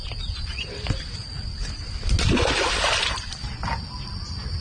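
A bass tossed back into the water: one brief splash about two and a half seconds in.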